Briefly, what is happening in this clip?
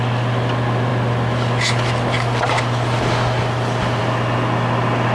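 Cooling fans of a running Zalman Z9 Plus desktop PC with a steady low hum and whir.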